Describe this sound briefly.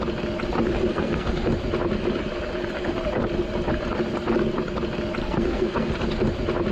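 Mountain bike descending steep, rocky ground, its tyres and frame clattering over rock with frequent knocks, under a steady buzz.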